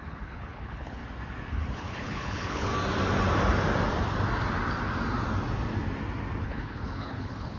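A road vehicle passing by, swelling to its loudest three to four seconds in and then fading, over a low rumble of wind on the microphone.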